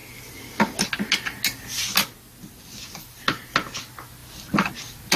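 Irregular light clicks and taps from a hand tool working a chainsaw's ignition-coil mounting bolts, which are being tightened down to set the air gap between the coil and the flywheel magnet.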